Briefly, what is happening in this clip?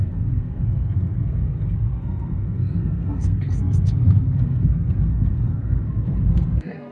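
Car driving, heard from inside the cabin.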